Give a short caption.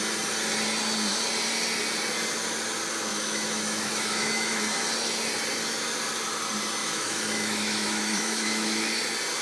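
Kirby G5 upright vacuum cleaner running steadily: a continuous motor hum and rush of air that swells and eases slightly. Its motor is one the owner finds weak and short of power.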